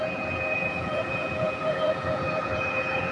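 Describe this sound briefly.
Truck-mounted concrete pump running: a low engine rumble under a steady high whine from its machinery.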